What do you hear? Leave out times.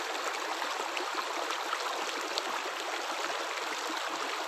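Shallow rocky stream flowing steadily, water splashing and bubbling over stones in a small cascade, with almost no deep rumble.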